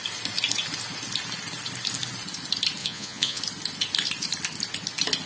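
Hot oil sizzling and crackling as a single small test piece of marinated chicken 65 deep-fries in a kadai.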